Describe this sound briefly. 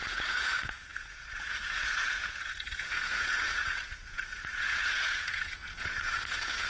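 Skis or a board carving across packed, groomed snow on a fast run down a slope.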